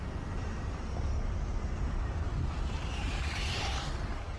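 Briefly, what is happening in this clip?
Steady low rumble of wind buffeting the microphone, with road noise from a moving vehicle.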